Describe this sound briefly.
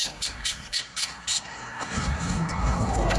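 Mulch and soil being scraped and worked with a garden tool: a run of quick, sharp scrapes and crunches.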